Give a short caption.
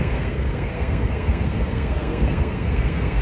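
R68A New York City subway train standing at an elevated platform with a steady low hum and rumble.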